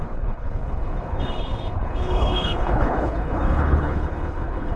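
Motorcycle riding along a road, heard from a chest-mounted camera: steady engine rumble and wind rush. Two short high beeps come about one and a half seconds in.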